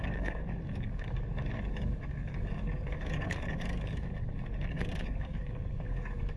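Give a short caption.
Wind buffeting the microphone and water rushing past the hulls of a Hobie Cat 16 catamaran sailing fast, a loud steady rush with short sharper hits now and then.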